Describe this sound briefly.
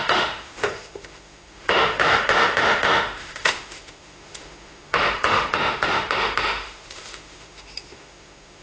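Wooden mallet striking an upholsterer's ripping chisel to prise out old tacks and tear the old cover off a wooden chair's seat rail.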